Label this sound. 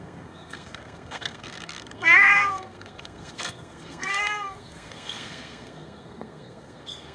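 cat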